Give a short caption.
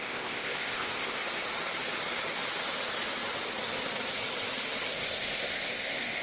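Narrow waterfall pouring into a rocky plunge pool.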